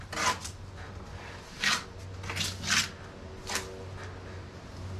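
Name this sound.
trowel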